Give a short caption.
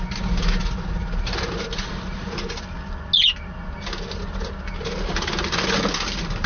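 Budgerigars fluttering and chirping.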